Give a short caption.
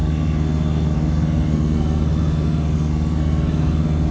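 Piper Super Cub's piston engine and propeller heard inside the cockpit in cruise flight, a steady drone.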